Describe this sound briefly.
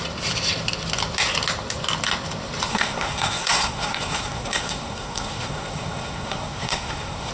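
Sheet of origami paper being folded and creased by hand.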